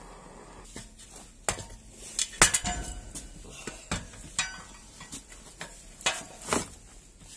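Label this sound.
wheel rim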